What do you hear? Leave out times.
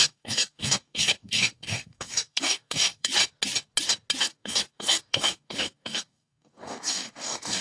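A farrier's hoof rasp filing the outer wall of a shod horse's hoof in runs of quick back-and-forth strokes, with short pauses between them. This is the finishing dress of the wall after nailing on the shoe.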